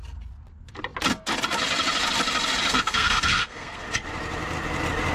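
Car starter motor cranking after a click as its terminals are bridged with a metal caulking gun in place of the faulty ignition switch, the engine catching about three and a half seconds in and settling to a steady run.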